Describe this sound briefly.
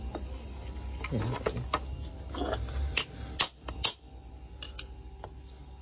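Plastic handle of a screwdriver striking an aluminium motorcycle crankcase half to knock the cases apart. It gives irregular sharp knocks and metallic clinks: a few single strikes.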